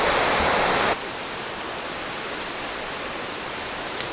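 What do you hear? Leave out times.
Riverside woodland ambience.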